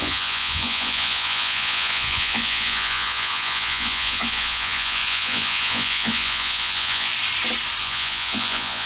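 Shrimp frying in butter in a pan, with a steady sizzle, while a wooden spatula stirs them, giving irregular knocks and scrapes against the pan.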